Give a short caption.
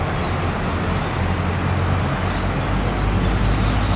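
Small birds chirping again and again in short, quick, downward-sweeping calls. Behind them runs a steady high-pitched insect buzz over faint outdoor background noise.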